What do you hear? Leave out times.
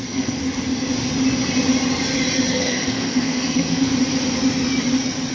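Freight train of intermodal well cars rolling past: a steady rumble of steel wheels on the rails.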